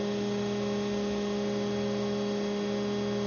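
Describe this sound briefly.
Steady electrical hum.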